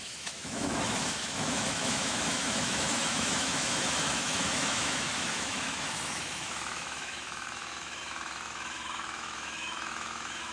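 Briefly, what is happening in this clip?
Compressed air and water blasting out of the discharge hose of a DTH (down-the-hole hammer) well-drilling rig, a loud steady rush, with the rapid chatter of the rig's percussive hammer running underneath.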